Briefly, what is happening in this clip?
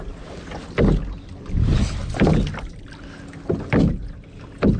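Canoe paddling.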